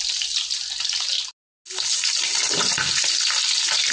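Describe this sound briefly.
Hot oil sizzling steadily in a wok as whole fish fry, with occasional scrapes of a metal spatula against the pan.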